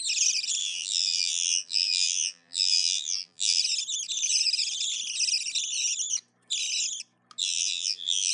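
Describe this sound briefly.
Budgerigar chicks begging to be fed: a dense, continuous chorus of rapid high-pitched chirps from several chicks at once, broken by a few brief pauses.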